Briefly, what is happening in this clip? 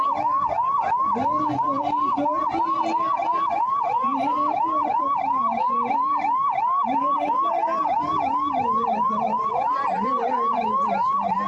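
Ambulance siren sounding in a fast yelp.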